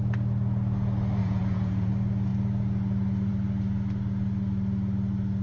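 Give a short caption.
Chrysler 300 idling steadily through aftermarket Flowmaster Super 10 series mufflers, a deep even exhaust drone while it warms up after a cold start.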